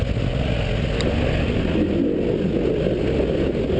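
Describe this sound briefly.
Quad bike (ATV) engine running as it rides along, heard from a camera mounted on the machine, a steady rough rumble.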